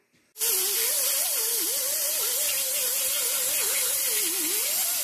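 Air die grinder with a small abrasive disc grinding on birch bark glued to plywood, starting suddenly about half a second in: a loud air hiss with a motor whine whose pitch wavers up and down as the disc is pressed into the bark.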